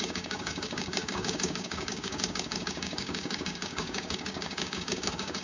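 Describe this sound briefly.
Vintage straight-stitch treadle sewing machine running steadily, its needle mechanism ticking rapidly as it stitches free-motion embroidery through hooped fabric.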